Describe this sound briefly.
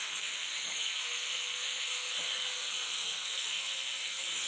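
Stick (arc) welder crackling and hissing steadily as the rod lays a bead on the steel body of a motorcycle exhaust muffler.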